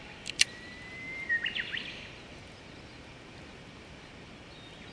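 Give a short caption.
Shimano Scorpion 70 baitcasting reel engaged and worked just after a cast.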